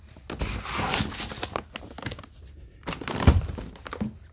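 Rustling and crinkling of firework packaging being handled, with scattered clicks and one sharp thump about three and a half seconds in.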